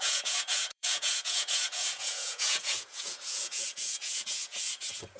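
Quick back-and-forth rubbing strokes, about five a second, as the end of a copper water pipe is scrubbed by hand, cleaning it for a compression fitting. The strokes break off briefly about half a second in.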